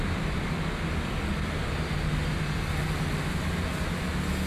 Jungli City, Taoyuan County - Noise
Traffic Noise, Factory noise, Sony PCM D50+ Soundman OKM II